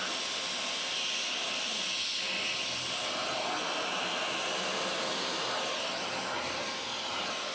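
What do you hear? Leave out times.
Prestige Typhoon 05 1200-watt wet and dry vacuum cleaner running steadily, its nozzle sucking at a cushion.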